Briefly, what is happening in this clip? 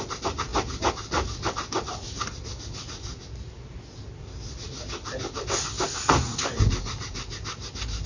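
Shoes being buffed at a shoe shine.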